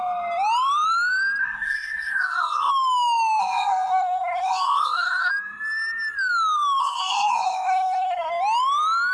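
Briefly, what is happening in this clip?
Ambulance siren sounding a continuous wail: each cycle rises quickly in pitch.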